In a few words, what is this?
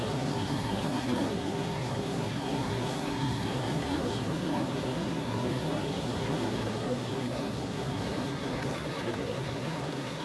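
engine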